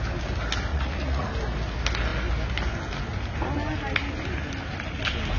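Wooden houses burning in a large fire, with sharp cracks and pops of burning timber scattered over a steady low rumble. Indistinct voices of onlookers come through.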